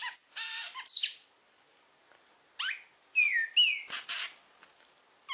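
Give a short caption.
Agitated red-crested cardinal calling in several loud bursts of rapid, sharp chirps that slide steeply in pitch, with short pauses between the bursts.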